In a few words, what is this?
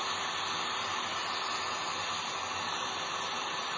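hair dryer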